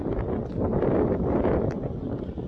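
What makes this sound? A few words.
wind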